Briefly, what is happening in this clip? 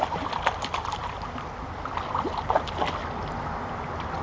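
Steady low rumble of wind on the microphone by the water.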